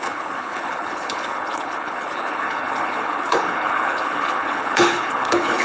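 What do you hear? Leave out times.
Metal ladle stirring thick soup in a pot, with a few sharp knocks of the ladle against the pot.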